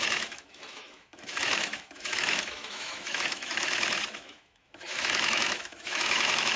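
Industrial cylinder-bed sewing machine stitching binding along the edge of a shoe upper. It runs in stop-start bursts of stitching, with short pauses as the work is turned.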